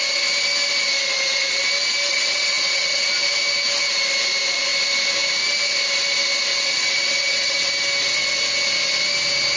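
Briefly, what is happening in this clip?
Mobula tiny-whoop FPV drone's small motors and propellers whining steadily in flight, the pitch wavering only slightly, over a high hiss.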